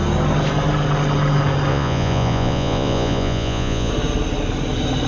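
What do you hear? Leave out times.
Helicopter flying low overhead, its rotor chopping steadily and loud.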